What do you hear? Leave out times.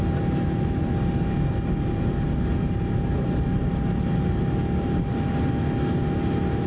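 Steady cabin noise inside an Airbus A350-900 climbing after takeoff: its Rolls-Royce Trent XWB engines and the rush of air over the fuselage, with a steady hum and a fainter whine on top.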